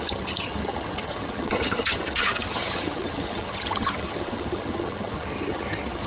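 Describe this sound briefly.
Small splashes and water sloshing in the shallows as a hooked fish is drawn in and landed by hand: a scatter of short, sharp splashes.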